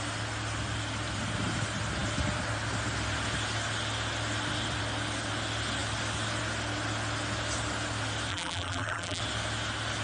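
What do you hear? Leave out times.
Heavy construction machinery's engine running steadily at a constant pitch, with a low hum under an even mechanical noise.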